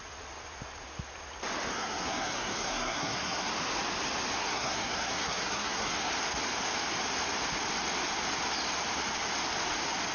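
Shallow river running over a rocky bed of stones: a steady rush of water that comes in suddenly about one and a half seconds in, after a quieter stretch of faint outdoor hiss with a few soft taps.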